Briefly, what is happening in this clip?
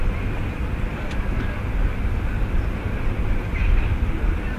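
Outdoor ambience of a large open plaza at night: a steady low rumble with a faint murmur of distant voices and a few light ticks.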